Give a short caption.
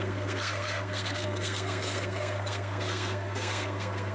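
A turning chisel cutting a spinning African padauk handle on a wood lathe: a continuous scraping, shaving hiss over the steady hum of the lathe motor.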